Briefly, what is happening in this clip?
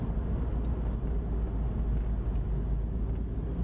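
Subaru WRX's turbocharged flat-four engine, fitted with a COBB Big SF cold air intake, heard from inside the cabin while driving.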